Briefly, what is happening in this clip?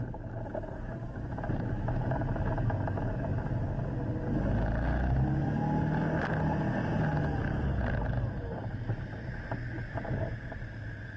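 Steyr-Puch Haflinger's air-cooled flat-twin engine running under load as the vehicle drives off-road.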